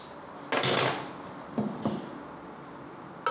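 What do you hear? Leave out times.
A metal ladle clinks and scrapes against an Afghan kazan (a cast aluminium pressure cooker) and a ceramic bowl as shurpa is served out.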